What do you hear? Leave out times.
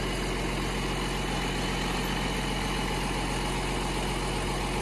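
Tractor engine idling steadily, a loud, even low hum that does not change.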